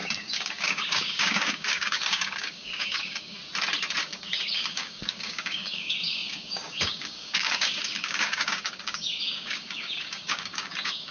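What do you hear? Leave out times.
Knife cutting a slab of baby back pork ribs into sections on aluminum foil: scattered crinkles and taps, with birds chirping in the background.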